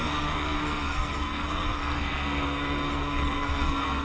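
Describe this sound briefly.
Kreidler moped engine running while ridden, its pitch stepping and gliding up and down with speed and gear changes, over a low rumble of wind and road noise on the microphone.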